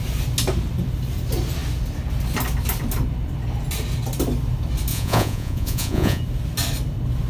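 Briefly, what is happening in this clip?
Scattered light clicks, creaks and rustles of a folding rocker chair's frame and the sitter's clothing as a man shifts and rocks in it, over a low steady hum.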